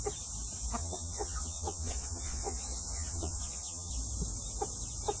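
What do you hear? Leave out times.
Silkie chickens feeding, with short scattered clucks and pecks at the ground, over a steady high-pitched insect drone.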